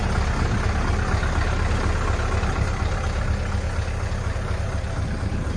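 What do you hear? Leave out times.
Scania R500's V8 diesel idling steadily with a deep, even rumble.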